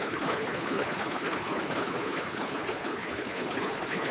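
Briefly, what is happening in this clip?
Heavy rainstorm: a dense, steady hiss of pouring rain, heavy enough to drown out talk.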